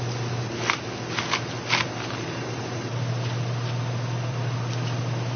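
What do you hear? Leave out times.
Steady low hum of a fan or motor.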